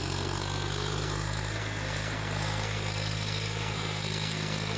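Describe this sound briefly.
Tractor's diesel engine running hard under heavy load as it hauls a trailer up a steep, rocky slope with its front wheels lifting off the ground. Its pitch steps up and down several times as the driver works the throttle.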